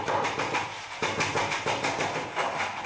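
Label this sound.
concrete tamping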